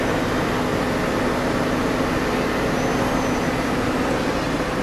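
Steady hum and whir of a powered-up Miyano BND-34S CNC lathe, a constant low tone over even machine noise.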